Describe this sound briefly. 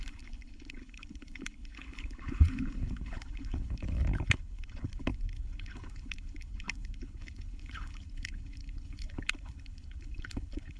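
Muffled water sloshing and gurgling heard underwater, with many short low thumps and knocks scattered through it.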